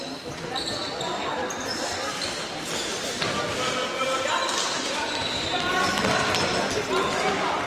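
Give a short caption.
Indoor football match on a sports-hall floor: the ball being kicked and bouncing in short sharp knocks, with players' shouts and calls over it, all echoing in the large hall.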